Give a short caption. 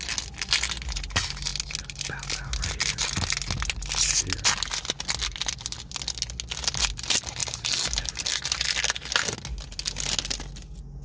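Foil Pokémon booster pack wrapper being torn open and crinkled by hand.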